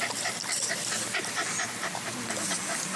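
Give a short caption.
Rottweiler gnawing and crunching an apple, with irregular crisp bites and mouth clicks, and panting between them.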